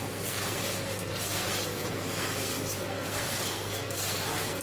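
Hands kneading a raw ground beef and pork mixture with egg and breadcrumbs in a glass bowl: uneven soft, wet squishing. A steady low hum runs underneath.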